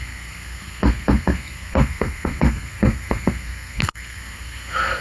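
A run of faint quick clicks and taps, about a dozen irregular ones, then one sharper click near the end, as a toy dinosaur figure's snout is held at the rim of a glass of drink.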